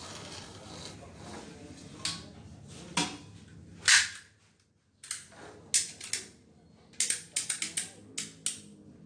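Ratcheting PVC pipe cutter clicking quickly, about five clicks a second, as its blade is worked through a blue PVC water pipe, starting about six and a half seconds in. Before that come a few sharp knocks from the pipe and the cutter being handled, the loudest about three and a half seconds in.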